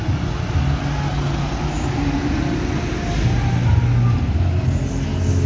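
Engines of parade float vehicles running as they go by, a steady sound centred low that grows a little louder about two-thirds of the way through.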